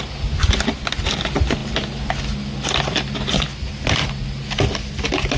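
Irregular light clicks and taps of coins and paydirt being handled into plastic zip-top bags, with a few sharper clicks about three and a half and four and a half seconds in.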